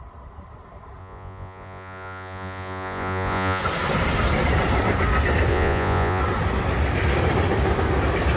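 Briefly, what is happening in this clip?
Electric freight train, a Bombardier TRAXX Class 186 locomotive hauling a rake of tank wagons, passing close by at speed. Its wheels rumble and clatter on the rails.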